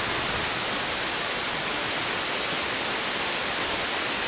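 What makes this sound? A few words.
background noise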